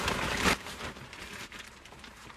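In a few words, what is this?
raincoat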